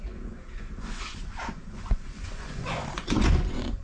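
Wooden kitchen cabinet door under a sink being opened: a small sharp click about halfway through, then a louder knock near the end as the door comes open.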